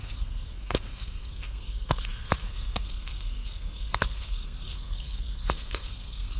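Crickets chirping steadily in a pulsing high trill, over a low background hum. Sharp, scattered clicks come every second or so.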